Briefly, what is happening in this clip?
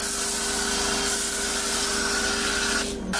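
Pressure washer running: a steady motor hum under a hiss of spraying water.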